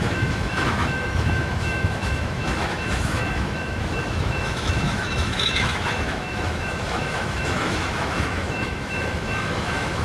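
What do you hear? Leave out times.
Coal hopper cars of a freight train rolling through a grade crossing: a heavy steady rumble with irregular wheel clacks and knocks over the crossing and rail joints. A GS Type 2 grade-crossing bell rings steadily over it.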